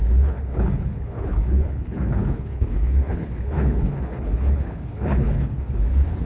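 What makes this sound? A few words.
truck engine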